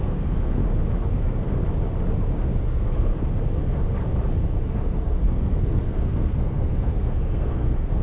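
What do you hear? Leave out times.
Steady road and wind noise inside a vehicle cabin at motorway speed: an even, unbroken low rumble with a hiss on top. There are a few faint, brief high ticks.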